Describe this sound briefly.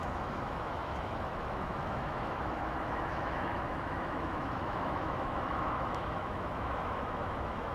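Continuous hiss and low rumble of busy motorway traffic heard from a distance, swelling and easing gently as vehicles pass.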